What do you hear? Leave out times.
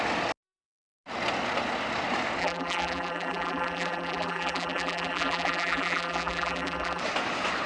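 Trona Railway Baldwin diesel locomotives running past with a train of covered hoppers: steady engine rumble mixed with wheel and rail noise.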